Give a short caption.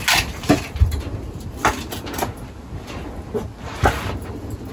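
Pieces of split firewood knocking and clattering against each other as they are handled and sorted for the wood stove: about eight separate wooden knocks at irregular intervals.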